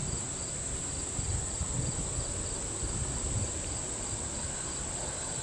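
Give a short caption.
Insects buzzing in a steady high drone.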